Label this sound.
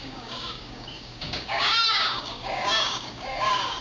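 baby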